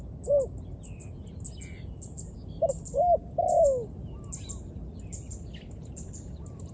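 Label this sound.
dove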